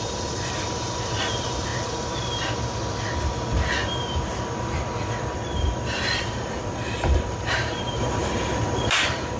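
A 30 lb kettlebell being swung, heard as faint short swishes and breaths about once a second over a steady hum, with a few low thuds late on. A single sharp clap comes near the end.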